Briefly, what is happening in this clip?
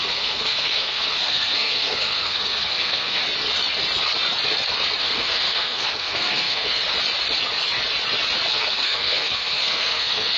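Steady, even hiss of background noise, strongest in the upper range, with no separate splashes or other distinct events.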